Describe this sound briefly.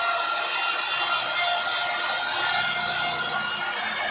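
Edico electric plunge router running at speed, a steady high whine, with the rasping noise of its bit carving a relief pattern into a wooden door panel.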